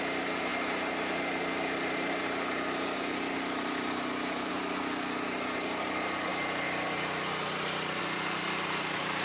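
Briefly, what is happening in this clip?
DuroMax XP13000EH portable generator's gasoline engine running steadily with no load, its fuel selector switch bypassed.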